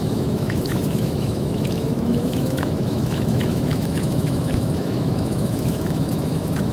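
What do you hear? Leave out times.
Floodwater pouring steadily into a street storm-drain grate that has just been cleared of leaves and debris, with scattered small splashes and drips throughout.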